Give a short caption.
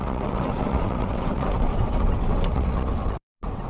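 Heavy monsoon rain drumming steadily on a car's roof and windshield, heard from inside the car, over the low running noise of the car moving along a wet road.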